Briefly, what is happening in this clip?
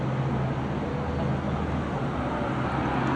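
Decorated box trucks' diesel engines running as the trucks drive slowly past one after another, a steady low engine hum with road noise.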